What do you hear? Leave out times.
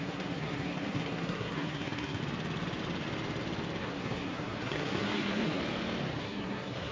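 City street traffic: a steady hum of cars and engines.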